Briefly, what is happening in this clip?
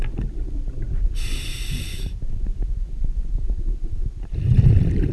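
A scuba diver breathing through a regulator, heard underwater: a short hiss of inhalation through the demand valve.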